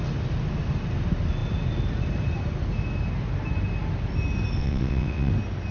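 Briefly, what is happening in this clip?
Steady low rumble of an open-top double-decker bus moving through city traffic, heard from the upper deck.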